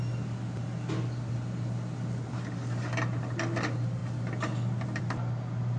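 A steel ladle clinks and taps against a non-stick frying pan about half a dozen times in the second half, over a steady low kitchen hum.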